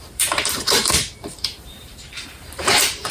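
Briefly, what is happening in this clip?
Light, irregular clicks and taps of small steel rivets being handled and set into the holes of a car window regulator's metal rail.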